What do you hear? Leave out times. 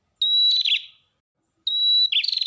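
Red-headed prenjak (a prinia) singing: loud, shrill, high repeated phrases delivered in quick bursts of two to four strokes, with short pauses between bursts.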